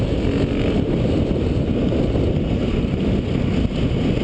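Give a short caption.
Dirt bike engine running while riding a gravel trail, its pitch rising and falling as the throttle is opened and closed, with steady wind rush over the microphone.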